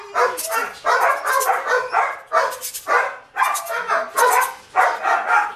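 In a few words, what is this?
dog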